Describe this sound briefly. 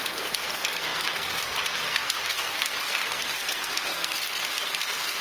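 Hailstorm: hail and heavy rain falling in a steady, dense hiss.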